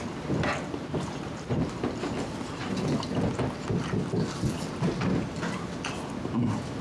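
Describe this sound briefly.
Close-miked chewing and wet lip smacking from someone eating a seafood boil: quiet, irregular clicks and squelches of the mouth, with no steady sound under them.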